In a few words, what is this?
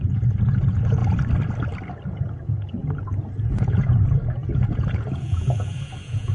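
scuba regulator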